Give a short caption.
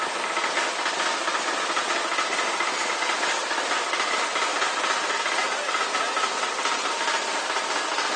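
Continuous pasteurization line for bagged pickled vegetables running: a steady, dense machine noise from its conveyor and drive, with a fine rattle and a faint steady whine.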